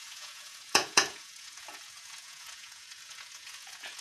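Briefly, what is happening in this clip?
Panta rice frying in an oiled pan with a steady sizzle, stirred and scraped with a metal spatula.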